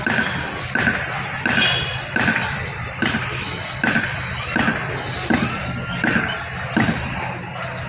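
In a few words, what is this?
knocking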